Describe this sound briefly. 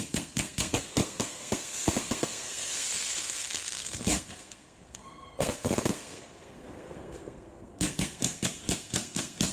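Consumer firework cakes firing.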